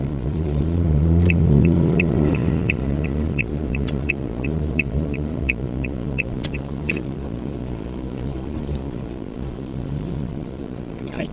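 Car cabin sound: the engine rising in pitch as the car pulls away, over steady road noise, then the turn indicator ticking about three times a second for several seconds while the car turns.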